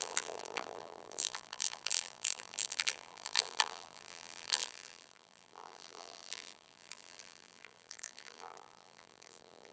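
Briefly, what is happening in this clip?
Sharp metallic clicks and taps as a small-engine carburetor and its throttle linkage are handled and fitted by hand.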